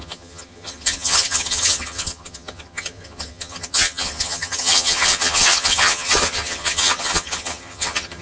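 Foil wrapper of a 2019 Certified football card pack crinkling and tearing as it is ripped open by hand. It starts about half a second in, with a few sharp louder rips through the middle.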